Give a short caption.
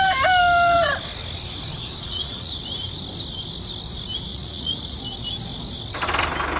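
Birds chirping steadily.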